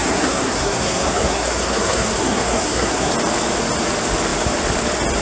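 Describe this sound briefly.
Steady rainfall: an even, unbroken hiss with a few faint drop ticks.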